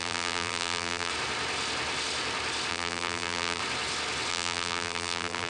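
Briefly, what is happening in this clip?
Belt grinder running steadily while a damascus knife blade is ground against the belt to take off drying marks.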